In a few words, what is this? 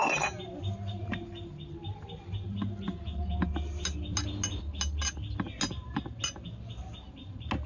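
cooking utensils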